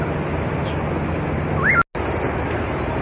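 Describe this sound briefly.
Black-throated laughingthrush singing: several short phrases of loud, clear whistled notes that swoop up and down, separated by pauses, over a steady background hiss.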